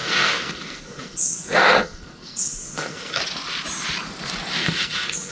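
Footsteps crunching on gravel and broken concrete rubble, irregular steps with the loudest crunch about one and a half seconds in.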